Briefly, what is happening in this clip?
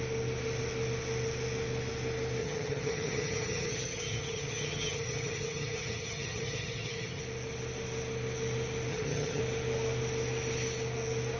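Mobile crane's engine and hydraulics running steadily while it holds and lowers a transformer radiator: a constant drone with a strong, unchanging mid-pitched whine.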